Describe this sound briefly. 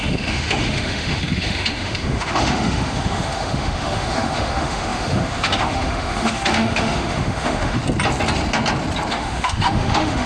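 Old Fiat 480 tractor engine running steadily while driving a wheat thresher: a dense mechanical din with scattered short knocks.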